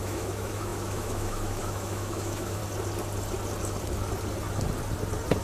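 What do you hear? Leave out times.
Aquarium overhead filter running, its return water pouring and trickling steadily into the tank over a low steady hum.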